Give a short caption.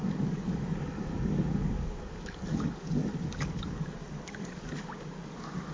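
Wind buffeting the microphone while water laps and splashes against the hull of a small paddle craft at sea.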